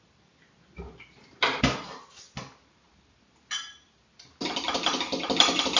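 Pancake batter being whisked by hand in a measuring jug: a rapid run of clinks and scrapes of the utensil against the jug, starting about four and a half seconds in. Before it, a few short knocks and rustles as the milk and flour go in.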